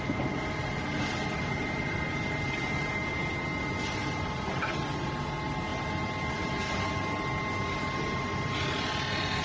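Brake lining arc grinding machine running: a loud, steady machine drone with a high whine, its grinding noise swelling about every three seconds and turning harsher near the end.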